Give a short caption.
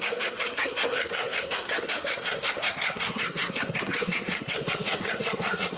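Small petrol engine running steadily, belt-driving a chaff cutter (toka) that is chopping green fodder, with a rapid, even pulsing.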